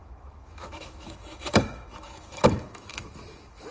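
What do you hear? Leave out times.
A wooden 2x4 and a steel pipe prying under a snowmobile track frozen into a dirt floor: irregular knocks and scraping of wood and metal as the track is levered loose.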